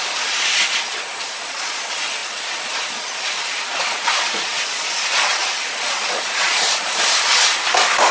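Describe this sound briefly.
Stiff PVC skirt rustling as the wearer walks and turns.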